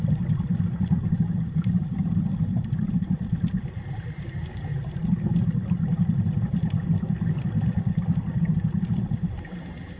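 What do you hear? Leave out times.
A scuba diver breathing underwater.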